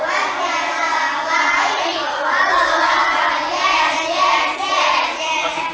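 A group of young schoolchildren singing together, many voices in unison with sustained notes.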